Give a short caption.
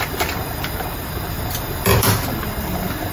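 Kitchen scissors snipping open a small plastic pouch, with light clicks and crinkling.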